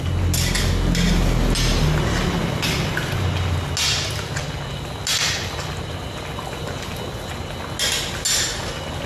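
Metal ladle stirring and scooping sauce in a stainless-steel pot, clinking against the pot several times; the sharpest knocks come about three and a half, five, and seven and a half seconds in. A low steady rumble runs underneath from the simmering pot.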